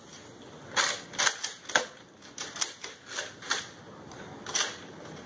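Spring-powered Nerf foam-dart blasters firing: a dozen or so sharp, irregular snaps, most of them between about a half and four and a half seconds in.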